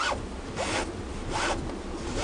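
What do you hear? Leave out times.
Fluffy microfiber yarn pulled through two layers of a knitted coaster with a tapestry needle while whipstitching them together.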